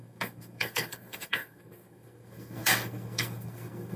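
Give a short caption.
Metal brake pad hardware on an Infiniti G37S caliper clicking and clinking as the pads, retaining pin and spring clip are fitted by hand: scattered sharp metallic taps.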